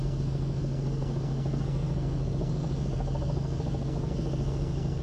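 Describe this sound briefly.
Helicopter engine and rotors running in steady flight, heard from inside the cabin as a loud, constant drone with a strong low hum.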